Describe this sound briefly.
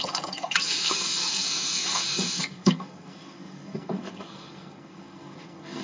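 Kitchen knife slicing a burdock root into thin rounds on a plastic cutting board.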